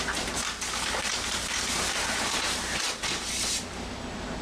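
Clothing rustling and scuffing as trousers are dragged off a person lying on the floor, in quick irregular scrapes that stop about three and a half seconds in, leaving a faint steady hiss.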